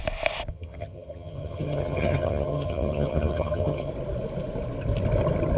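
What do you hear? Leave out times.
Underwater sound heard through an action camera's waterproof housing: a steady muffled rush with scuba divers' exhaled bubbles gurgling.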